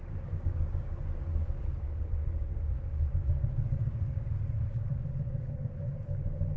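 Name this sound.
wind noise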